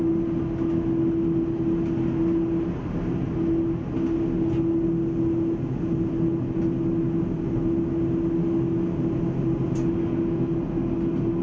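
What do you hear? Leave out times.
PESA ATR 220 diesel railcar running steadily, heard from the driver's cab.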